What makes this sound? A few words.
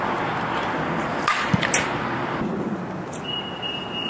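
softball bat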